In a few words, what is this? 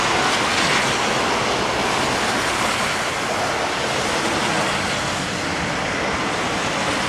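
electric train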